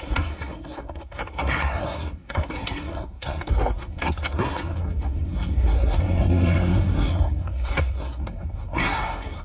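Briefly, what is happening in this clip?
Scattered small clicks, taps and rattles as a hand screwdriver drives a screw into the plastic center-console armrest frame of a 2009 Honda Accord.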